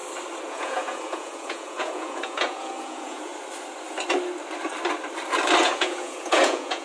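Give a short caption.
JCB 3DX backhoe loader's diesel engine running steadily while the backhoe bucket digs and scrapes through stony soil.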